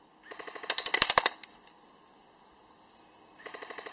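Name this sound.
airsoft gun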